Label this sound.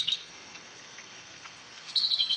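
bird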